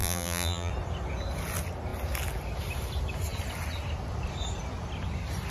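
Outdoor yard ambience: a steady low rumble with faint bird chirps and a few soft clicks.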